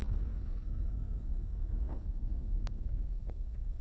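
Low, steady rumble of a Kia Carens driving in traffic, heard from inside the cabin, with two sharp clicks, one just after the start and one about three seconds in.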